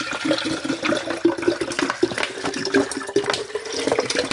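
Water running into a plastic spray bottle to refill it, splashing steadily, with a pitch that rises slowly as the bottle fills.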